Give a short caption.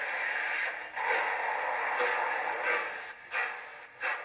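Steam sound from a DCC decoder in a Hornby OO-gauge Flying Scotsman model, played through its two fitted speakers.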